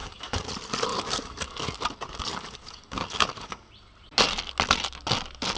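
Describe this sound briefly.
Aluminium foil crinkling and cockle shells clattering against each other as grilled cockles in a foil parcel are handled and stirred with a utensil. It is a dense run of clicks and rustles.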